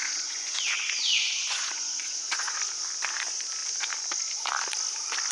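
Steady high-pitched drone of forest insects, with footsteps crunching on a dirt path. About a second in, a call slides down in pitch.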